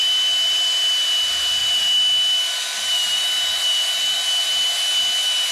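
Handheld power tool running steadily at one speed with a high, even whine.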